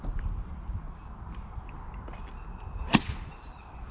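A single sharp click about three seconds in, a golf club striking the ball, over faint outdoor background noise.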